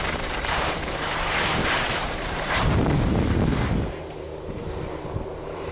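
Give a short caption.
Skis scraping and hissing over packed snow on a downhill run, with wind buffeting the microphone in gusts.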